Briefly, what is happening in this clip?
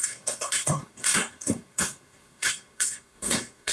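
Metal spoon and fork clinking and scraping against a plate while scooping rice.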